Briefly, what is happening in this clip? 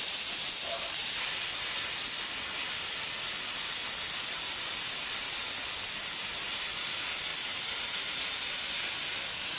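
Air plasma cutting torch on a portable CNC gantry cutter hissing steadily as it cuts through sheet steel.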